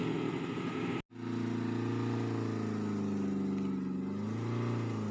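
A Suzuki Katana (Jimny) 4x4's engine pulling at low speed on a rough trail. The dense engine sound breaks off abruptly about a second in, and a steadier engine note with a clear pitch follows, sagging briefly and recovering near the end.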